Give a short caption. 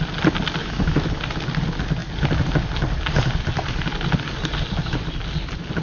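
Bicycle tyres rolling over a gravel towpath: a dense crackle of small stones and ticks with a low rumble underneath.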